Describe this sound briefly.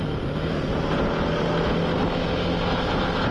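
Motorcycle engine running while riding, over a steady rushing noise.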